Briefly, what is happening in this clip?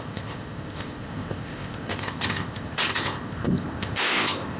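Woodworking clamps being handled and set on wood during a glue-up: irregular clicks and knocks.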